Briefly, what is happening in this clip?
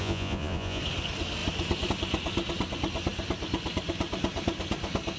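Case steam traction engine under belt load driving a portable sawmill, its exhaust beating fast and evenly.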